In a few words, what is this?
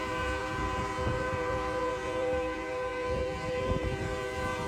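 vehicle horn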